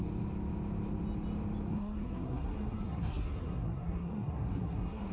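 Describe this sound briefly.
Motor vehicle driving along a road: a steady engine hum under continuous road and wind noise.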